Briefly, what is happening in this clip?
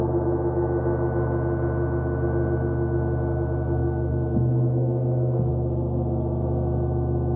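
36-inch (90 cm) KI gong played with a soft mallet.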